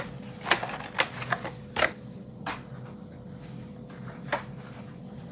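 Blister-packed Hot Wheels cars being handled: scattered light clicks and rustles of plastic blisters and card backs, most of them in the first half, over a faint steady hum.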